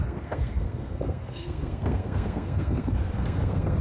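Wind rumbling on the microphone outdoors, with a few faint short knocks scattered through.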